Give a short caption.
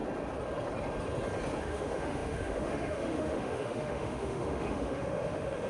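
Freight train of Triple Crown RoadRailer trailers on rail bogies passing close by: a steady loud rumble and clatter of steel wheels rolling over the rails.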